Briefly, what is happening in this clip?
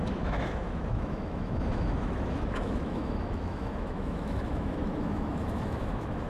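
Street traffic noise around a moving bicycle.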